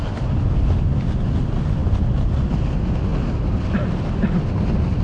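Steady rush of airflow buffeting the microphone of a paraglider in flight, with faint scattered ticks throughout.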